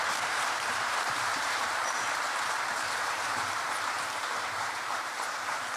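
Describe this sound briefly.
Audience applauding steadily, the clapping slowly dying down.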